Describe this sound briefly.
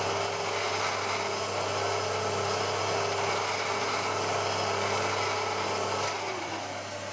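Milling machine spindle running with an edge finder in it during edge finding.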